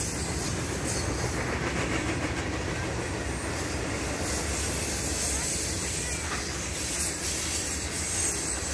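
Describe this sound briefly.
Freight train cars, covered hoppers and boxcars, rolling past with a steady rumble of steel wheels on the rails.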